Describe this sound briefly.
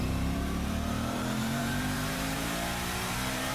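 Honda CX650 Turbo's turbocharged V-twin revving on a dynamometer.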